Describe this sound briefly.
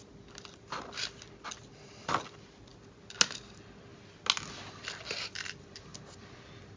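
Scattered small clicks and light rustles as spilled seed beads are picked up off a work mat by hand and dropped into a clear acetate box.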